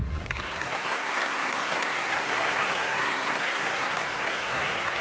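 A large audience applauding, a dense, even clapping that starts abruptly and holds steady.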